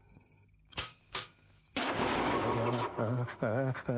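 Crickets chirping faintly at night on a film soundtrack. About a second in come two sharp cracks less than half a second apart. From the middle a loud, harsh, noisy sound takes over, with a man's voice near the end.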